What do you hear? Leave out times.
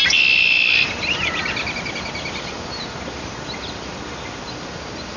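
Chickens calling in three bouts, with quieter stretches between, and two brief low thumps among the calls.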